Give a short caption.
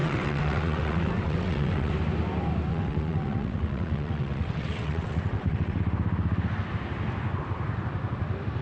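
Diesel engine of a Mercedes-Benz OC500RF coach running as the bus slowly pulls away.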